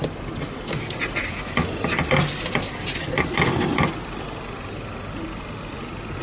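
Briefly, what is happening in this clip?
Scattered small clicks, ticks and light scratches of a clear plastic model-kit part being handled with tweezers and fingertips and pressed into place on the plastic fuselage, coming in a few short spells.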